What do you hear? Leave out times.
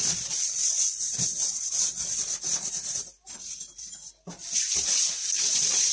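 Hand scrubbing a soapy stainless steel sink drainboard.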